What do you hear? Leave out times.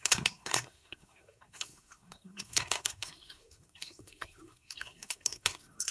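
Crinkling of a chocolate bar's wrapper being handled and folded back: a run of irregular crackles and clicks in clusters, with short gaps between them.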